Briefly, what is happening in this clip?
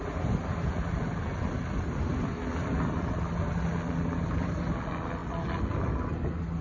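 Helicopter flying close by: steady, loud rotor and engine noise.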